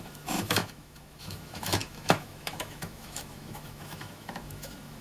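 Small plastic clicks and rattles of wire connectors being handled on a projector's power supply board. The clicks are irregular: a cluster about half a second in, the loudest just after two seconds, then fainter ticks.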